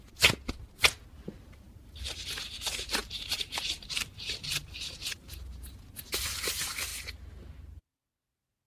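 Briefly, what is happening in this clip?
Disposable plastic gloves crinkling and rustling as hands press and wrap dough around a dry meat floss filling and roll it into a ball.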